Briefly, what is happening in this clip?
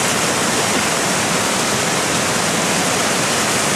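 Loud, steady rush of a big river rapid: whitewater churning and breaking over large standing waves, unchanging throughout.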